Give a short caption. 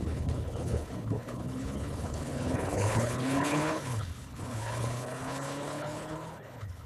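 1976 Honda CB400 Four's air-cooled inline-four accelerating away, revving up through the gears: three rising runs in pitch, each cut off by an upshift, the sound growing fainter as the bike pulls away.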